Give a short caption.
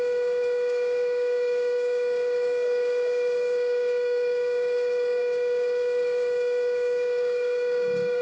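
A steady buzzing tone held at one pitch, with a stack of overtones and no change in level. A few faint low thuds sit under it.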